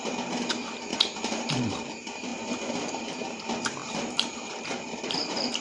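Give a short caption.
Close mouth sounds of a person eating noodles and fresh tamarind leaves: irregular chewing clicks and smacks.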